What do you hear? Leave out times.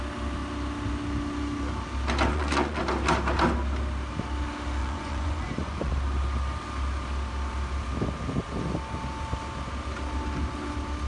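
Diesel engines of a Case tracked excavator and a dump truck running with a steady low rumble, the pitch shifting as the machine works.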